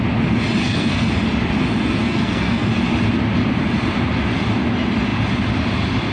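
Freight train of tank wagons rolling past on the rails: a steady, even rumble of wheels and wagons.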